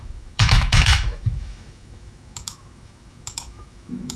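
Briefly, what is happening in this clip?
Typing on a computer keyboard.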